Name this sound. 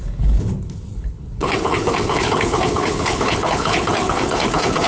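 ferry chain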